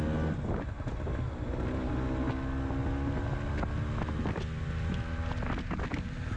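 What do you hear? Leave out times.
Vespa PX80 scooter's two-stroke single-cylinder engine, fitted with a DR 136 cc Krüger cylinder kit, running on the move with wind buffeting the microphone.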